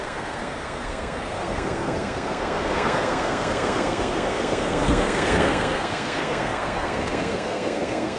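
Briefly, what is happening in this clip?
Surf breaking and washing up a pebble beach, swelling several times as waves come in, with wind rumbling on the microphone.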